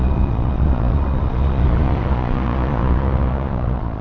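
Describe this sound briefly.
Luas light-rail tram running at a stop.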